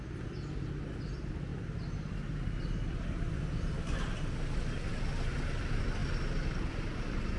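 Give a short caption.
Street traffic on a wet road: motorcycles and cars going by.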